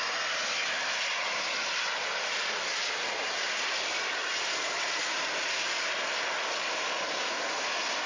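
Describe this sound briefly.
Embraer ERJ-145 regional jet's Rolls-Royce AE 3007 turbofans.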